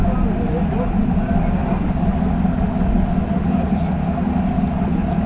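Boat engine running steadily, heard from on board as an even low drone.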